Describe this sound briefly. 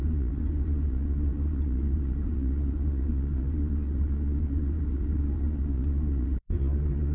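Steady low rumble of a Boeing 787 heard from inside the cabin as it moves on the ground, engine and airframe noise blended together.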